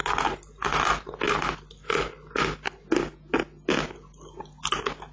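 A lump of hard natural chalk bitten and chewed: a bite at the start, then a run of sharp crunches about two a second, stopping about five seconds in.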